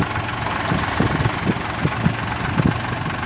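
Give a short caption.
Tractor's diesel engine running steadily with a rapid clatter, straining against a loaded stone trolley stuck in mud.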